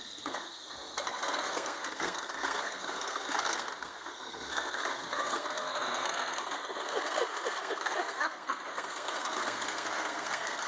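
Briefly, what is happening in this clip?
Pink Fisher-Price toy lawnmower rattling and clattering as it is pushed across a hardwood floor, with a few short pauses.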